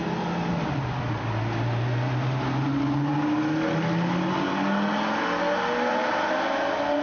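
Lamborghini Gallardo's V10 accelerating hard through a tunnel. The exhaust note echoes off the walls and climbs in pitch through the gears, with a gear change about half a second in.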